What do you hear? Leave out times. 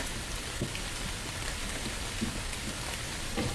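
Steady rain hiss with scattered soft drips and taps, from a recorded rain ambience.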